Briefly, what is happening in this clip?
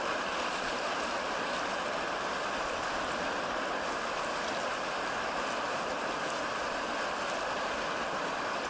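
Flowing stream: a steady, even rush of running water.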